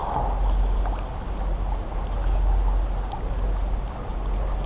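Wind rumbling on the microphone over the wash of a river, with a few faint clicks from a spinning reel being handled.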